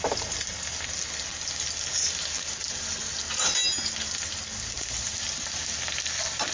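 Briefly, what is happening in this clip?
Chopped onion sizzling steadily in hot oil with mustard seeds and cumin in a small tempering ladle.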